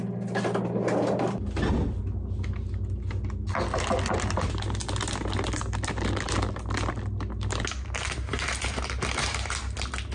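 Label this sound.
plastic packaging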